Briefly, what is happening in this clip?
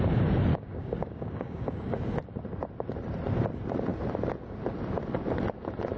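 Wind buffeting the camera microphone during a parachute descent under an open canopy.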